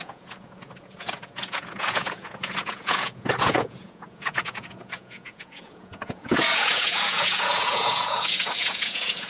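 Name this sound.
running water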